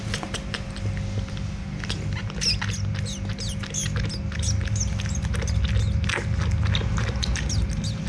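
Baby monkey sucking milk from a feeding bottle: irregular small wet clicks and smacks from its mouth working the teat, over a low steady hum.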